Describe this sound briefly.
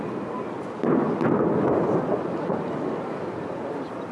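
Aerial fireworks shells bursting overhead.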